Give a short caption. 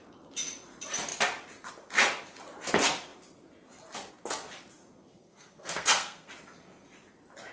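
A longsword swishing through the air on a series of cuts from above.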